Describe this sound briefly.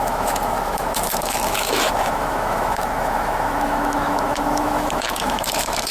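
Clear plastic bag crinkling and rustling in short bursts as it is handled, with scattered small clicks and taps in between.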